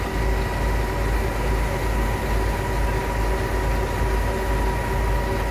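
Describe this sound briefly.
Boom-type concrete pump truck's diesel engine running steadily.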